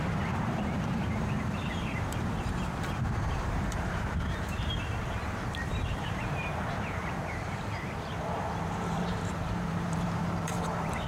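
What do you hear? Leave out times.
Outdoor ambience while eating: a spoon clicks now and then against a metal mess plate, over faint bird calls and a low steady hum.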